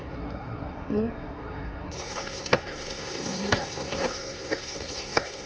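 Hotdogs sizzling as they fry in oil in a pan, a dense hiss that starts suddenly about two seconds in, with a few sharp pops or clicks over it.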